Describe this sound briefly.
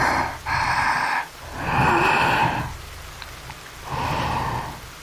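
A young woman's soft breaths close to a KU100 binaural dummy-head microphone: four slow breaths in and out, the third the loudest, over a faint steady hiss.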